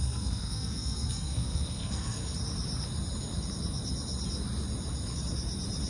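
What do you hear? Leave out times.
Crickets and other insects chirping steadily, in several high pitches at once.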